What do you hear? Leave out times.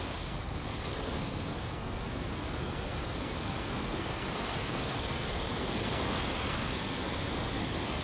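Ocean surf breaking and washing over shoreline rocks, a loud, steady rush of water, with wind buffeting the microphone.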